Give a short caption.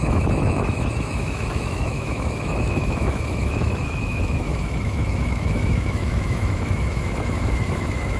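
Motorcycle riding at road speed: wind buffeting the microphone over the engine and road noise.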